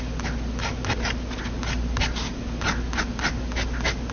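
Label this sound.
fountain pen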